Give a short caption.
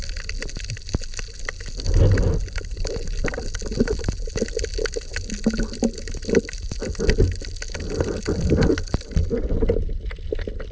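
Muffled water sloshing and gurgling picked up by a camera underwater, with irregular low thumps.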